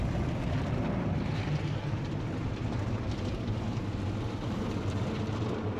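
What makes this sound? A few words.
car wash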